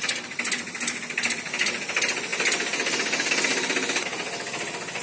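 A tractor's diesel engine running with a fast, even clatter.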